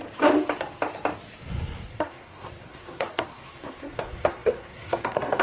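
A wooden cooking stick stirring and pressing stiff ugali (maize-meal dough) in an aluminium pot. The stick makes a run of irregular knocks and scrapes against the pot.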